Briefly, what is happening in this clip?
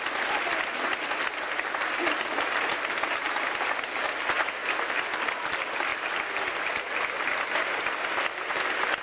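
Audience and cast applauding steadily: a dense, continuous sound of many hands clapping, at an even level.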